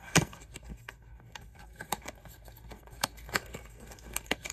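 Hands opening a small paperboard blind box: a sharp snap about a third of a second in as a flap comes free, then light scattered clicks and rustles of the cardboard and the wrapped figure inside.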